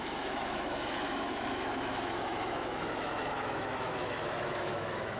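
Helicopter flying overhead: a loud, steady rotor and engine noise with a fast low pulsing.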